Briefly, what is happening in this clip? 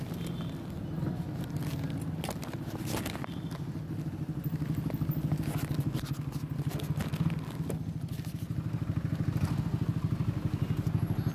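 A motorcycle engine running steadily while the bike rides along a street, heard from on the bike, with scattered knocks.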